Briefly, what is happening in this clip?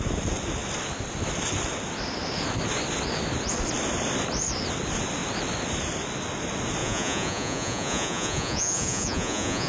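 Whitewater rushing loud and close around a kayak running steep rapids, heard on a helmet-mounted camera with water splashing on the microphone.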